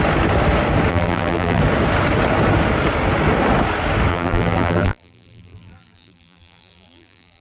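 Car driving over a rough stony forest road, with strong wind rushing over the microphone and a heavy low rumble. It cuts off suddenly about four and a half seconds in to a faint outdoor background.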